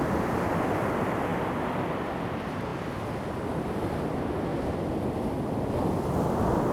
Chenggong Township, Taitung County - Sound of the waves
The weather is very hot, Sound of the waves
Zoom H2n MS +XY
8 September 2014, 11:36